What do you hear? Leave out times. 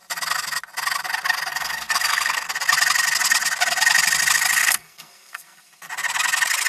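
Hand saw cutting into a wooden hatchet handle, a row of separate kerfs.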